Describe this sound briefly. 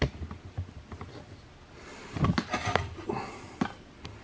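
Handling noises from go-kart drive parts being fitted and checked: scattered clicks and knocks.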